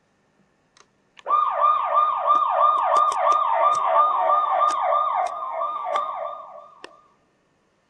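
A siren-like warbling tone. Each note jumps up sharply and slides back down, repeating evenly about four times a second. It starts a little under one and a half seconds in and fades out about six and a half seconds in, with a few sharp clicks scattered over it.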